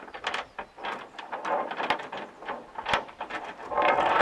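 Steel roller drive chain of a Claas round baler clinking and knocking as it is handled, in a run of irregular metallic clicks. A longer rattling slide comes near the end.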